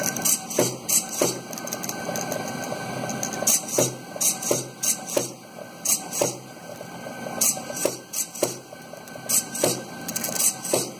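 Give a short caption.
Eggbot pen plotter drawing on an egg: its stepper motors hum and whine as they turn the egg and swing the pen arm, with frequent sharp mechanical clicks and ticks.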